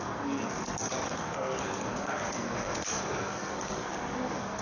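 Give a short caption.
Soft crinkling and rustling of a trading-card structure deck's plastic shrink-wrap and cardboard box as it is opened, with scattered small clicks and a few sharper ticks.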